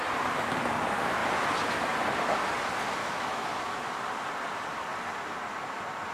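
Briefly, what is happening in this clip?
Cars driving past on the road.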